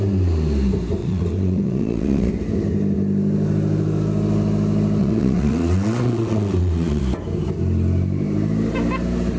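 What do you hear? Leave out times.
Turbocharged Nissan KA24DET four-cylinder running, its throttle blipped several times so the pitch rises and falls back.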